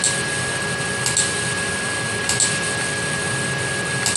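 Computer mouse clicking four times, each a quick pair of faint clicks (button press and release), a little over a second apart. A faint steady high-pitched tone runs beneath.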